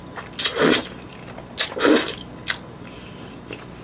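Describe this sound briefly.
Close-miked biting and chewing of pizza crust.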